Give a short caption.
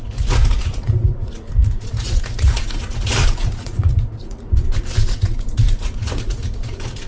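Foil trading-card pack wrappers crinkling and tearing as packs are ripped open by hand, in irregular crackles throughout.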